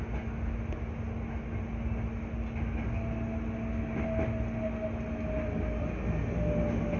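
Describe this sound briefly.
Hankyu 8300 series electric train running on the Senri Line, heard from inside the car: a steady rumble of wheels on rail under a constant electrical hum.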